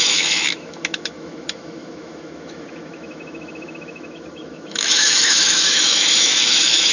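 Fishing reel wound in fast on braided line while a heavy coalfish is pumped up from deep water: a steady whirring hiss that stops about half a second in and starts again for about two and a half seconds past the middle. In the lull, as the rod is lifted against the fish, there are a few sharp clicks and a faint rapid ticking from the reel.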